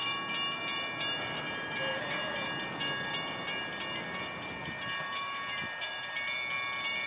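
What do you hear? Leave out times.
Railroad grade-crossing bell ringing in rapid strokes as the gates come down.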